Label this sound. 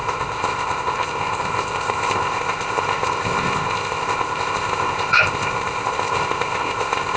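dog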